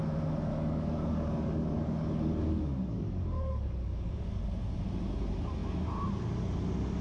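Light single-engine aircraft's piston engine and propeller droning inside the cabin during aerobatics. The engine note drops about three seconds in, then settles into a rougher steady drone.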